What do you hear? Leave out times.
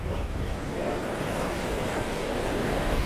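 Rough sea surf breaking and washing against the stone blocks of a jetty, with wind buffeting the microphone.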